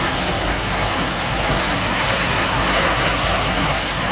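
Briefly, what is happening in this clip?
Farm tractor's diesel engine running steadily while powering a SIPMA round baler.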